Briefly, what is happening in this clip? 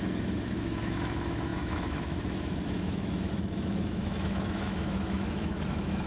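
Motorcycle engines and road noise heard from inside a car following a large pack of cruiser motorcycles at highway speed.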